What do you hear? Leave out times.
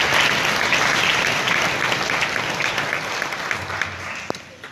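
Concert audience applauding in an auditorium, with single claps standing out from the general clapping.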